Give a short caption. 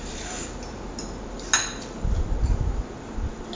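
Eating at a table: forks and spoons clinking and scraping on plates.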